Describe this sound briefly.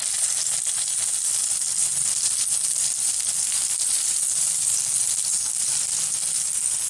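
Chicken shami kababs shallow-frying in hot oil in a pan.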